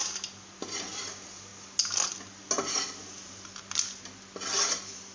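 Steel spatula scraping and knocking against a metal kadhai as fried stuffing masala is scooped out of it into a steel plate: a series of irregular scrapes and clanks.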